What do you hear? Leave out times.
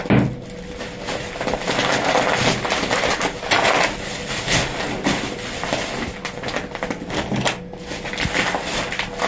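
Thin plastic carrier bags and plastic food packets rustling and crinkling irregularly as groceries are lifted out and set on a counter.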